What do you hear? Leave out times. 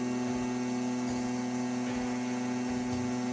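Creality Falcon A1 enclosed laser cutter running as it cuts MDF, a steady even hum from its machine.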